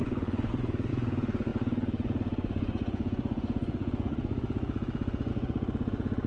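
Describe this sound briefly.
Gas Gas 350 dirt bike's single-cylinder four-stroke engine running at steady revs, a rapid even firing pulse, heard from on the bike as it is ridden along a rutted dirt trail.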